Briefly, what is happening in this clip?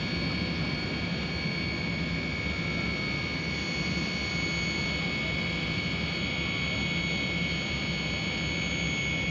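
Tu-154 airliner's rear-mounted jet engines at climb power just after takeoff, heard inside the passenger cabin: a steady drone with a constant high whine over a low hum.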